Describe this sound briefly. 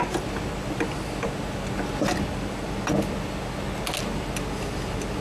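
Scattered sharp clicks and knocks of metal parts as the replacement F1 gearbox pump motor is handled and fitted back onto its pump head, over a steady low hum.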